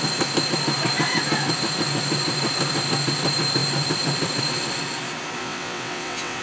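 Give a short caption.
Metal lathe running as it turns a hydraulic cylinder piston: a steady machine noise with a high, even whine.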